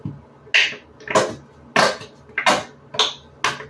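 Hands squeezing and scrunching wet, dye-soaked hair, making six sharp squelches about 0.6 s apart from just under a second in. The dye is a conditioner-based lilac colour.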